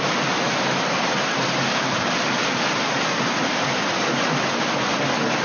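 Steady rush of flowing creek water, an even hiss with no rhythm or tones.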